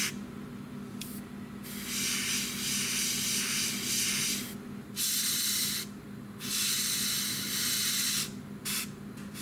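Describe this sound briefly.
Airbrush spraying paint.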